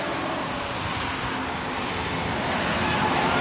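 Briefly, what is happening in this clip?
Steady rumble and rush of a moving vehicle.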